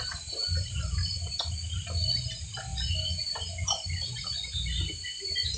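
Steady high-pitched chorus of night insects trilling, with scattered light clicks and rustles of hands handling food and utensils close by.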